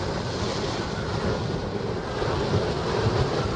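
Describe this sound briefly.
Steady rush of wind over the microphone of a camera mounted on a hang glider in flight, the airstream of gliding flight, with faint short whistling tones now and then.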